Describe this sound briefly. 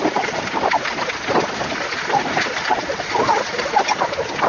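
Bicycle jolting along a gravel path: irregular rattling and clattering from the bike, with tyres crunching on the gravel.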